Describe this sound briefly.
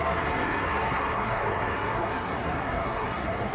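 Jet airliner engines running at taxi power: a steady rush of jet noise.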